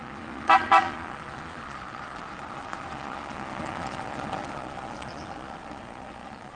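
1950 Buick Roadmaster's horn giving two quick toots about half a second in, then the car with its Fireball straight-eight driving past, its sound swelling and then fading away.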